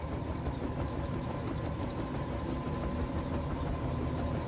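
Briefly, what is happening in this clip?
A steady low mechanical rumble like a running engine.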